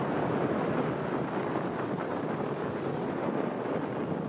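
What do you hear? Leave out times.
Steady rush of wind and water from a moving boat on open water, with a boat engine's low hum faintly underneath.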